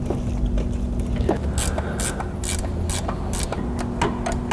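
Scattered light metallic clicks and clinks as the air-conditioning compressor mounting bolts are started by hand with a wrench, about a dozen irregular ticks over a few seconds.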